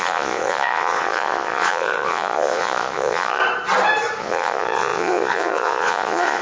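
Dogs in kennel runs barking over and over, about two or three barks a second with no letup, some of them higher yips.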